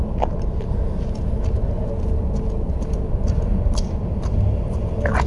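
Burning fuse of a 38 mm single-shot firework: faint crackles and soft clicks over low background noise, with one sharper click about half a second in and a short crackle near the end.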